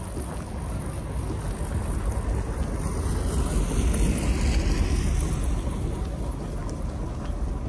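A vehicle driving past, swelling to its loudest about halfway through and then fading.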